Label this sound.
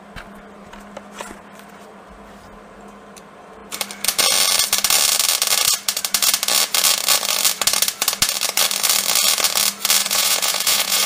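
welder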